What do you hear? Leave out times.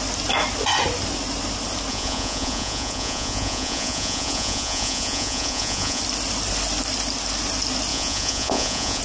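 Onion and garlic frying in hot oil in a non-stick kadhai, a steady sizzle, with a utensil stirring and knocking against the pan.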